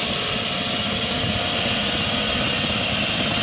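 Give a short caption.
Air ambulance helicopter running on the ground: a steady turbine whine, with thin tones drifting slowly in pitch, over the rushing noise of the turning rotor.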